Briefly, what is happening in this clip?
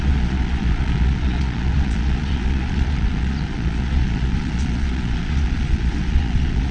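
Steady city street traffic: a continuous low rumble of car engines and tyres from a busy multi-lane avenue, with no single vehicle standing out.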